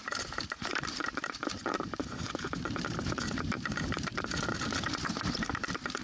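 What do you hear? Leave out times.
Mountain bike rolling fast down a dirt forest trail: tyres running over dirt, rocks and dry leaves, and the bike rattling over the bumps.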